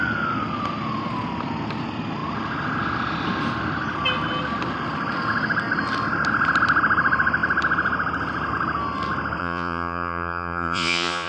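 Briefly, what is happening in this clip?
Emergency vehicle siren at a crash scene, wailing slowly up and down in pitch.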